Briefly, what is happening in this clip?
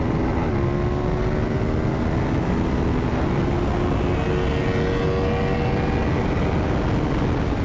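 KTM 1290 Super Duke R's V-twin engine under hard acceleration, climbing in pitch through the gears with a drop at each upshift, over loud wind noise.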